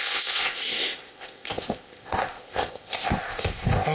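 A chip wrapper being torn open and crinkled, a loud rustle through the first second, followed by scattered crunches and clicks and a short low vocal sound near the end.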